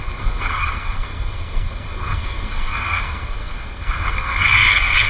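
Skis sliding over snow through a series of turns: a swish roughly every second, the last one the longest and loudest, over a low rumble.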